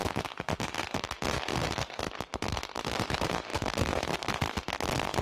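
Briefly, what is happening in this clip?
A 10,000-cracker Cock brand firecracker string going off in a continuous, rapid rattle of bangs.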